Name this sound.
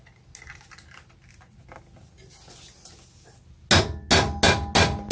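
hammer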